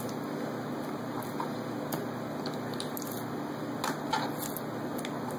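Knife slicing raw chicken breast on a white cutting board: soft, wet handling of the meat with a few sharp clicks of the blade striking the board, several close together about three and a half seconds in.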